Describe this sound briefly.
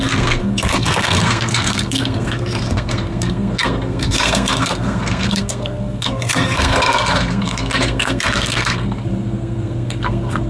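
Miso being worked into dashi broth with a utensil: a dense run of quick clinks and scrapes against the bowl. After a pause come several bouts of stirring in the pot of shijimi clams and broth, with utensil and shell scrapes.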